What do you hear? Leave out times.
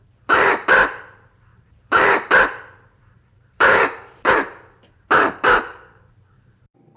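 Raven cawing: harsh caws given in quick pairs, about six pairs in a row.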